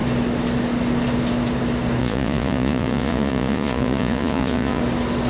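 Steady low hum with a constant hiss of background noise.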